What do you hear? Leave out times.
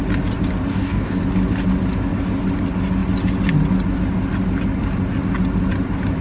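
A mouthful of cheeseburger being chewed, with faint scattered clicks, over a steady low hum inside a car's cabin.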